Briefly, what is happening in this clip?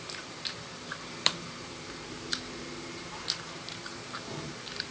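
Close-miked eating of green noodles: chewing and drawing in noodle strands, with many short, sharp wet mouth clicks and smacks scattered irregularly throughout.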